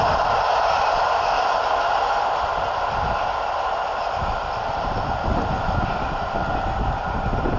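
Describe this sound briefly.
EP07 electric locomotive and its train of passenger coaches passing at speed.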